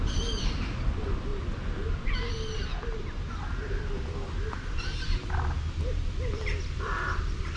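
Birds calling: a low cooing call repeated again and again, with short higher-pitched calls every two to three seconds, over a steady low rumble.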